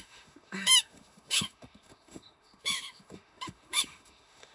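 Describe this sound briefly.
Squeaky dog toy squeaked again and again in short, high squeaks with pauses between, ending in a fast run of squeaks.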